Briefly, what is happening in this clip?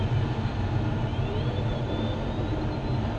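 Steady rush of airflow around the cockpit of a Grob 102 glider in flight.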